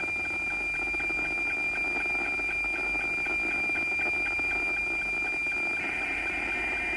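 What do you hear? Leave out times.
Meteosat weather-satellite picture signal received on a radio and heard through its speaker: a steady high tone with a fast, even ticking and hiss. This is a picture being sent line by line.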